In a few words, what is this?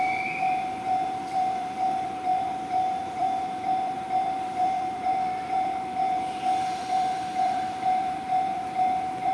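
level crossing bell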